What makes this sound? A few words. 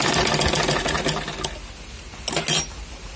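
small machine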